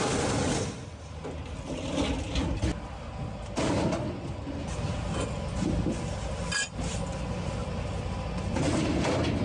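Scrap metal being unloaded from a trailer by hand: sheet-metal pieces scraped and dragged across the deck and dropped, giving a run of clanks and knocks, with one sharp ringing metal hit about six and a half seconds in. A low steady rumble runs underneath.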